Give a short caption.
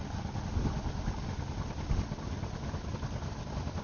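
A boat engine idling steadily, a low rumble.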